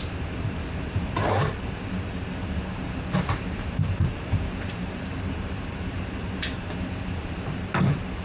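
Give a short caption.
Hands handling a sealed cardboard trading-card box and tearing into its plastic shrink wrap.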